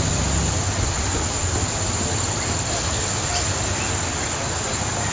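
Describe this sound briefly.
A steady, high-pitched chorus of insects droning without a break.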